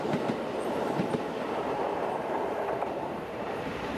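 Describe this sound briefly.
Keikyu 600 series electric train with Toyo traction equipment pulling away.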